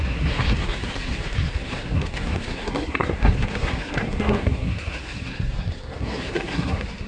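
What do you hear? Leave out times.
Wind buffeting the microphone in irregular gusts, a low rumbling that rises and falls throughout.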